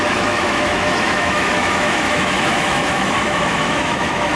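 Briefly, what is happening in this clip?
Trenitalia electric locomotive passing close and slowly: wheel and rail noise with a steady, several-toned whine over it.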